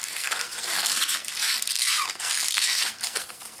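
Latex 260 modelling balloons being twisted and rubbed by hand while a pinch twist is made: a continuous rasping rub of latex, with many small creaks and a few short squeaks.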